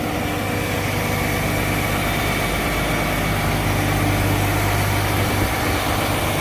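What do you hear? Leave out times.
Fendt tracked tractor's diesel engine running steadily at idle.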